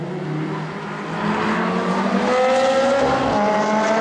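Ferrari 360 Challenge Stradale's V8 at full throttle, its pitch climbing steadily as it accelerates, louder from about one and a half seconds in.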